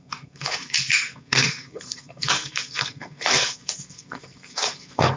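Hands handling cardboard boxes of trading cards: a run of irregular rustling and scraping noises, with a thump about one and a half seconds in and another near the end.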